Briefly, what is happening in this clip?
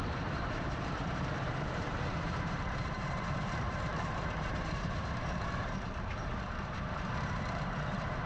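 A vehicle engine running steadily under a heavy low rumble.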